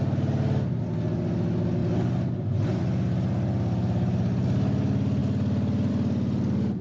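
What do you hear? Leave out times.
A big lifted GMC mud truck's engine revving hard under load as it churns through deep mud and water, its pitch rising and falling repeatedly as the throttle is worked.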